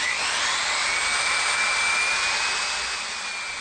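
Electric hand drill spinning up with a rising whine, then running steadily with a rasp as it turns 80-grit emery cloth on a rod inside a steel bicycle chainstay tube to polish the bore. The sound eases off a little near the end.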